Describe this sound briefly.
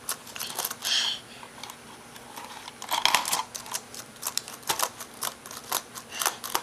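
A baby slapping and tapping at an HP laptop's keyboard: bursts of quick plastic key clicks with short pauses, and a few louder knocks.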